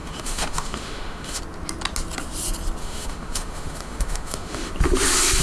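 Pokémon trading cards being handled: a run of light clicks and snaps as the cards are flipped through, then a louder papery swish about five seconds in as the stack is moved and set down.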